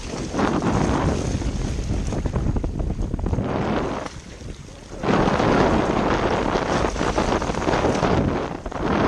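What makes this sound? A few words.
wind noise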